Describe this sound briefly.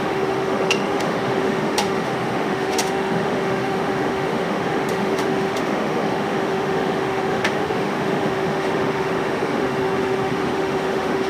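Steady mechanical hum with one constant held tone from running equipment in a cinema projection room. A few light clicks come from hands working the film path of a 35mm projector during lacing.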